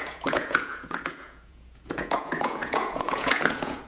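Plastic sport-stacking cups clattering rapidly as they are stacked up and down at speed in a timed run, ending about a second in with the hands slapping the stop pad of the stacking timer. After a short pause, a second run of quick cup clatter.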